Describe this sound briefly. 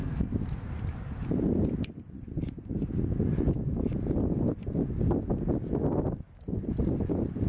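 Strong wind buffeting the microphone: a loud, gusting low rumble that rises and falls.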